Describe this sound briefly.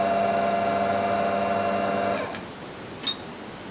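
Optimum D180x300 Vario mini lathe starting up: the motor and spindle whine rises in pitch as the lathe runs up to speed, holds steady.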